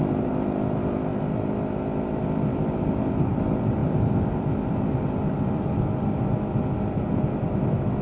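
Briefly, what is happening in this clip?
BMW G 310 R's single-cylinder engine, stock Euro 5 exhaust, heard onboard while riding.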